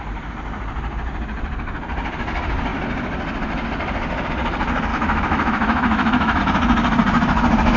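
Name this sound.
steam train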